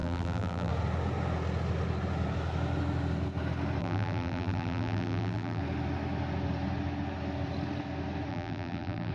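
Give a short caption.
Tractor diesel engine running steadily under load as the tractor, rotary tiller on the hitch, pulls through waterlogged mud.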